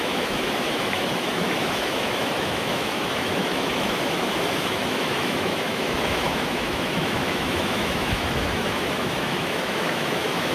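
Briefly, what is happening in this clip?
Water rushing and churning steadily through a road culvert pipe, heard from inside the pipe, as beaver-dam sticks are pulled from the blockage and the flooded pond drains through.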